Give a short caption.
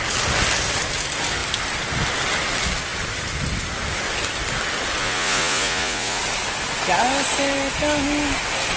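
Heavy rain pouring steadily, with a couple of brief louder rushes.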